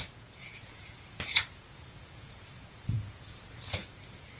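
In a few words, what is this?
record sleeves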